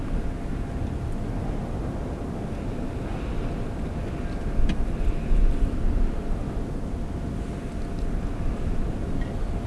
neoscenes: a minute at the Center of the Universe
Mosca, CO, USA, 24 August 2011